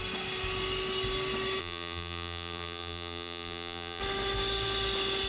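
Electric hand mixer running steadily, its beaters whipping gelatin-and-sugar syrup for marshmallows in a glass bowl, with an even motor whine.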